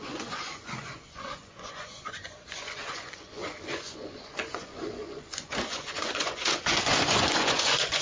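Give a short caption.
Shoe-box packaging being unwrapped and handled.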